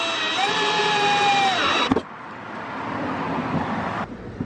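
Power drill with a 3/8-inch twist bit boring a hole through the rotomolded polyethylene hull of a Hobie Outback kayak: a steady motor whine that rises slightly in pitch, then drops and cuts off about two seconds in. A quieter hiss follows for about two more seconds.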